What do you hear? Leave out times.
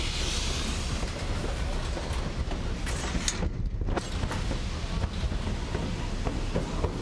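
Wheels of a Cumbres & Toltec narrow-gauge railroad car rolling on the rails.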